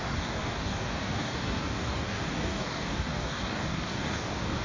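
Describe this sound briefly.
A large waterfall: a loud, steady rush of falling water.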